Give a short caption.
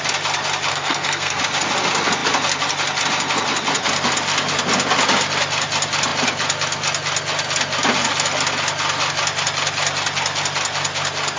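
Metal clinking and rattling of a linked ammunition belt being handled and fed by hand into a deck gun's feeder.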